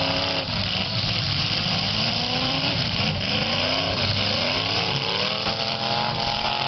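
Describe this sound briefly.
Several V8 demolition-derby cars revving hard over and over, their pitch climbing in short repeated runs.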